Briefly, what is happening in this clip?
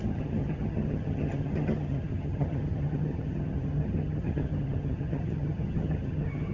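Mugunghwa-ho passenger train running along the line: a steady, even rumble of the train on the rails.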